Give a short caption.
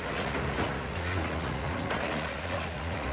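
Heavy diesel Caterpillar demolition excavators running steadily at working speed while tearing down a concrete building, with broken concrete and debris crashing and clattering down at intervals.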